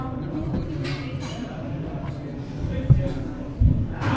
Sheep Auction, Kirkby Stephen, Cumbria, UK - Sheep auction at Kirkby Stephen auction mart
This was a recording I made in Cumbria in early 2012 for the exhibition I was making for Rheged's 'Wonder of Wool' exhibition. It features the sounds of a live sheep auction. The loud punctuating sounds are what looked like a huge cow shin bone being used as a gaffle. As you can hear, the proceedings are amplified, and the speed of the auction is impressive. I couldn't follow what was happening at all! Recorded rather craftily with Naiant X-X microphones pinned on the outside of a rucksack which I just dumped on the floor in front of me. Not great quality but gives some sense of the rhythm and pace at one of these events.